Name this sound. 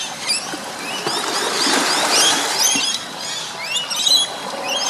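birds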